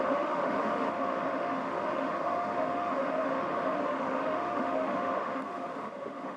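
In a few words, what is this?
boat engine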